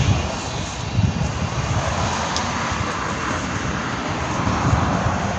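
Distant Embraer ERJ-145's twin Rolls-Royce AE 3007 turbofan engines running steadily as the jet rolls slowly along the runway, with gusts of wind buffeting the microphone.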